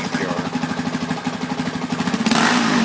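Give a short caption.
2006 Honda CRF450X single-cylinder four-stroke dirt bike engine idling steadily.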